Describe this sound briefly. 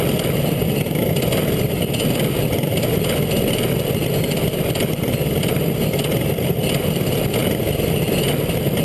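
Go-kart engines running steadily at low speed, close to an onboard microphone, with no revving up or down.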